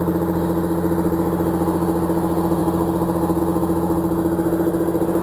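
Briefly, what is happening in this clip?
John Deere 7930 tractor's six-cylinder diesel engine running at a steady, unchanging pitch as the tractor drives over silage, packing it down in a bunker silo.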